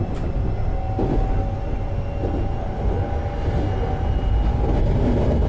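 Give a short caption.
Semboku 7020 series electric train running, heard from above a motor car's bogie: the Hitachi two-level IGBT inverter and traction motor whine slowly rises in pitch as the train gathers speed, over a steady wheel-and-track rumble with short clicks from the rails.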